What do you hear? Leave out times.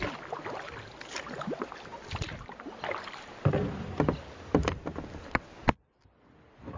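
Canoe paddles dipping and splashing in sea water in uneven strokes, with water sloshing against the boat.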